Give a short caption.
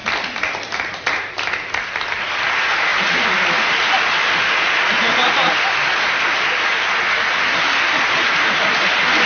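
Audience applause.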